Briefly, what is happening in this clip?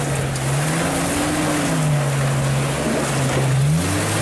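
Rock crawler buggy's engine revved in repeated throttle bursts as it climbs over boulders.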